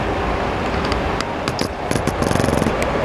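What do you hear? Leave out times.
Coach's diesel engine running as it pulls up close by, over steady road-traffic noise.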